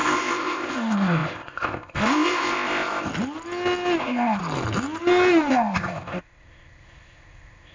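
Handheld immersion blender puréeing a pot of cooked red beans, oats and water, run in four pulses: each a steady motor whine that falls in pitch as the motor winds down when released, the last ending about six and a half seconds in.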